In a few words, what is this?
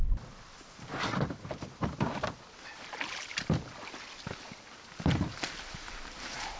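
canoe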